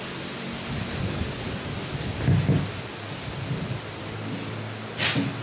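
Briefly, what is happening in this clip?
Steady hiss of room noise picked up by a handheld microphone.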